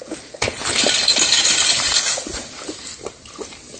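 Wooden rake dragged over dry leaves and dirt: irregular scratching and crackling that starts about half a second in and fades out after about three seconds.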